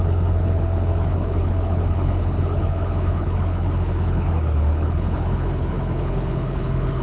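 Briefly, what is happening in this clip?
Bobcat skid-steer loader's engine running steadily while it carries a log in on its forks and sets it down, with a thin steady whine above the engine note; the engine note shifts a few times as the machine works.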